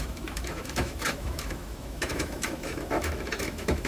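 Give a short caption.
Plastic casing of a Samsung ML-1660 laser printer being pried apart by hand: scattered clicks, knocks and rattles of the cover and panels.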